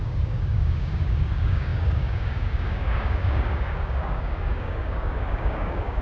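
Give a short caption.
Boeing 737 airliner's twin jet engines at takeoff power during its takeoff roll: a loud, steady, deep rumble.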